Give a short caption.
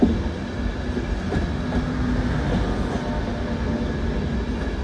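InterCity 225 passenger train passing close by at low speed, led by its Mark 4 driving van trailer.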